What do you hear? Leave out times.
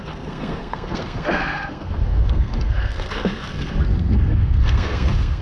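Wind rumbling on the microphone over water splashing and slapping beside a small aluminium boat, where a hooked queenfish is thrashing at the surface near the hull.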